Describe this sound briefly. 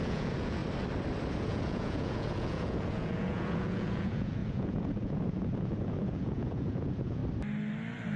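Turbocharged big-block V8 drag car at full throttle during a street-race pass, a dense, loud engine and rushing-air noise whose pitch climbs steadily as it accelerates.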